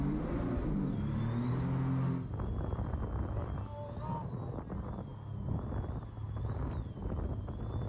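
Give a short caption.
Supercharged mini jet boat engine running on the river, its pitch rising and falling repeatedly as the throttle is worked.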